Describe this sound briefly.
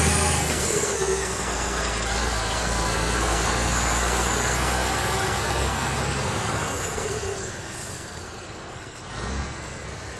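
DAF XF 105 truck's six-cylinder diesel engine running as the truck drives slowly, heard from the cab.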